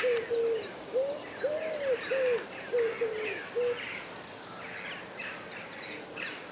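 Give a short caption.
A pigeon cooing: two runs of short, rising-and-falling low notes repeated at an even pace, over songbirds chirping in the dawn chorus. A few sharp clicks stand out.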